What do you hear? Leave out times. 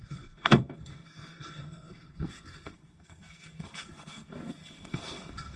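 A pickup truck's cab door opens and a rolled foam yoga mat is taken from the cab. There are a few sharp clicks and knocks.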